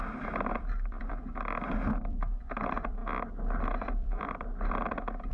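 Wind buffeting the microphone of an action camera mounted atop a sailing canoe's mast: a steady deep rumble with irregular surges of noise and a few knocks from the mast and rigging.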